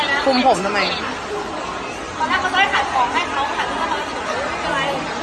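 People talking, with background chatter.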